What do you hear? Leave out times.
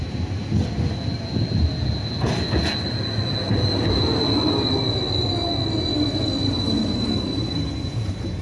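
Belkommunmash BKM 802E tram running on its rails: a steady rumble of wheels and running gear.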